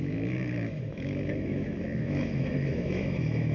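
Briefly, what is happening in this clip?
Off-road rally motorcycle engine at hard throttle.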